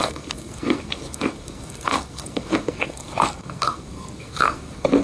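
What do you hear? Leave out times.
A person biting and chewing a slab of white clay.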